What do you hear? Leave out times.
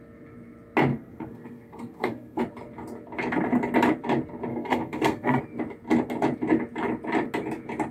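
Screwdriver backing out the screws of a GFCI outlet in a metal box.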